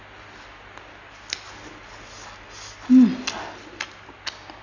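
Eating sounds of a person chewing chicken wing: scattered sharp mouth clicks and lip smacks. About three seconds in there is a brief low hum from the eater, falling in pitch, which is the loudest sound.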